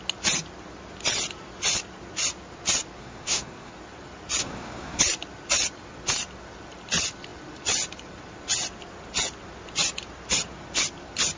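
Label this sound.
spray can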